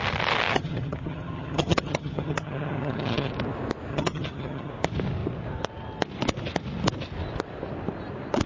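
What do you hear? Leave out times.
Aerial fireworks shells bursting close overhead.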